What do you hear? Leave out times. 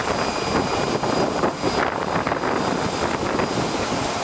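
Sugar factory cane-preparation machinery running: a loud, steady industrial din from the cane carrier and cane knives shredding cane, with a faint high whine over it.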